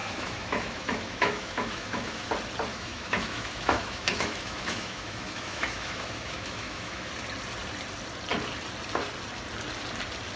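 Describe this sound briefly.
Wooden spoon stirring pasta and sausage in a stainless steel skillet, knocking and scraping against the pan over a steady sizzle of the simmering liquid.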